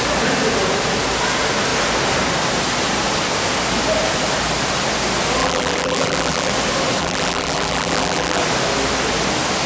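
Steady rush of running water, even and unbroken, with faint voices under it.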